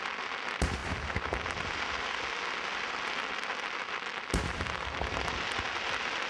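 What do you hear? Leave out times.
Aerial fireworks display: a continuous dense crackling and fizzing of bursting shells, with a steady run of sharp bangs.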